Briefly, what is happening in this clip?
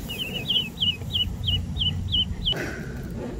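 Ducklings peeping faintly.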